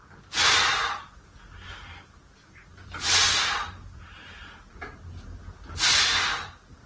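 A person's hard exhalations during dumbbell presses: three loud hissing out-breaths about two and a half seconds apart, one with each push, with quieter breathing between.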